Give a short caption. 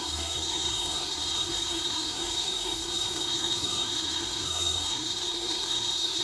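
Ryobi electric pressure washer's motor and pump running at a steady high whine while spraying.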